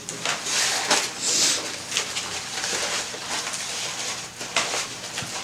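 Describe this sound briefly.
Newspaper wrapping rustling and crinkling as a plant cutting is unwrapped by hand, in irregular crackly handfuls, over a faint steady low hum.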